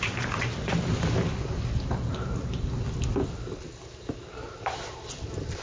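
A Lycan Shepherd puppy gnawing a raw whole tilapia: faint, scattered crunches and clicks of teeth on the fish.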